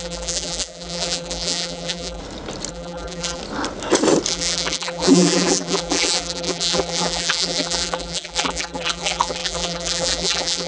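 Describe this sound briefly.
Raw red devil prawns being peeled by hand close to a microphone: the shells and legs crackle and click and the soft flesh squishes, in a steady run of small crunches with a few stronger ones.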